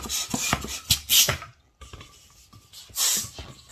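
Handheld plastic balloon pump inflating a long 260 twisting balloon: a few strokes of rushing air with clicks from the pump. The sound cuts off suddenly about halfway through, then comes intermittent soft rubbing of the inflated latex balloon being handled.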